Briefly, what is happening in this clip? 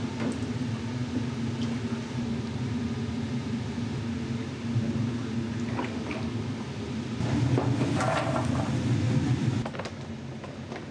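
Busy commercial kitchen noise: a steady machine hum under a wash of noise, with a few short clinks and knocks.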